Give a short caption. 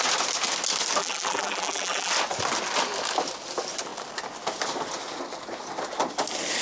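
Classroom handling noise.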